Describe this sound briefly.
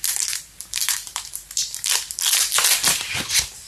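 Clear plastic film crinkling in irregular bursts as a cellophane-wrapped notepad is handled.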